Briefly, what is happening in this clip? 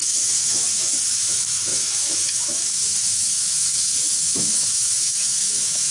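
Whole prawns sizzling on a hot tabletop grill plate: a steady hiss of frying, with scattered sharp clicks of metal tongs against the shells and the grate as the prawns are turned.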